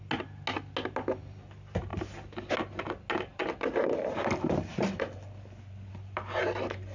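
Small plastic Littlest Pet Shop figures tapped and hopped across a hard tabletop: a string of irregular light knocks, with rubbing and handling noise around three and a half to four and a half seconds in and again near the end.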